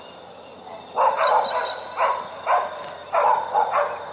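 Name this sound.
animal calls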